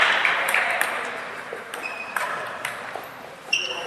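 The tail of applause dies away over the first second or so, leaving scattered light ping-pong ball taps and several short high-pitched squeaks, typical of sneakers on a hardwood gym floor, mostly in the second half.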